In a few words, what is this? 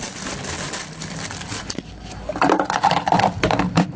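pouring lentils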